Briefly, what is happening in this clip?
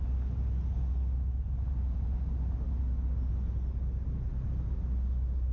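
Wind buffeting the camera's microphone: a loud, steady low rumble with little above it.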